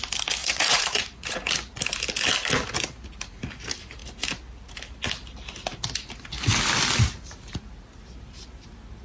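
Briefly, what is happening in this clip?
Foil trading-card pack wrappers crinkling and tearing open, with scattered clicks and rustles of cards being handled.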